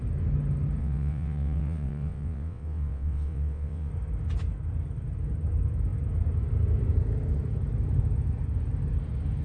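Low, steady outdoor background rumble with no distinct event, and one faint click about four and a half seconds in.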